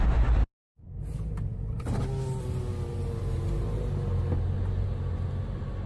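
Road noise from a passing car cuts off abruptly about half a second in. After a brief silence, heard from inside a car over a low engine hum, an electric power window motor whines steadily for about three seconds.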